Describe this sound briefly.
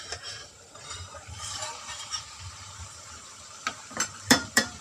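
A metal lid is lifted off a kadai and a spatula knocks and scrapes against the pan as spinach is stirred, giving sharp metallic clinks in ones and twos.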